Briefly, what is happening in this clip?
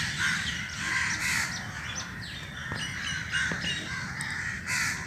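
Crows cawing over and over, many calls overlapping.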